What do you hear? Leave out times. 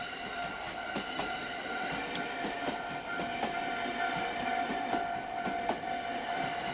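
Japanese level-crossing warning bell ringing steadily while a TWR Rinkai Line electric train runs past over the crossing, its wheels clicking over the rail joints.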